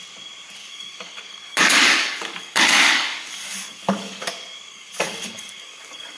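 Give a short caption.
Pneumatic coil nailer firing nails into the wooden boards of a hive box. Each shot is sharp with a short fading tail.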